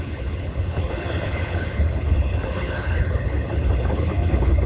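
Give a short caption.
Intermodal freight train cars rolling past, with a steady low rumble and high-pitched wheel squeal coming and going.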